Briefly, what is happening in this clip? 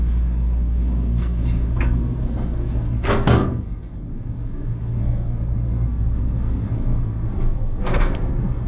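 Inside a 2006 Doppelmayr gondola cabin in motion: a steady low hum and rumble, broken by sharp clunks from the cabin's grip and carriage running through the station and over the line's sheaves.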